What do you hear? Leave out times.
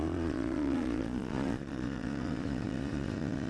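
KTM 500 EXC single-cylinder four-stroke dirt bike running an FMF exhaust with the dB killer removed, ridden hard. The engine pitch rises and falls again and again as the throttle opens and closes, with the exhaust echoing off a rock wall beside the road.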